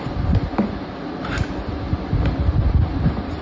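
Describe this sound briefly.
A small cardboard box handled and opened by hand: scraping and rustling with a few sharp clicks.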